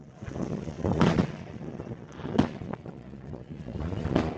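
Aerial firework shells bursting overhead in a string of bangs, loudest about a second in and again near the end, with a rumbling crackle between the reports.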